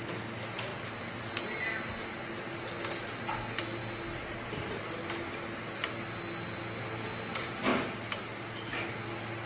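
Steady machinery hum with a faint high whine in a butchery kitchen, with scattered clicks and clinks of metal and a louder knock a little past seven and a half seconds in.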